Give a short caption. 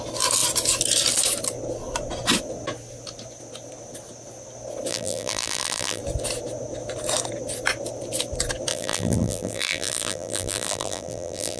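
Small plastic pencil-sharpener toys being handled over trays of slime: several short scratchy bursts of plastic rubbing and rattling, with scattered clicks and light knocks in between.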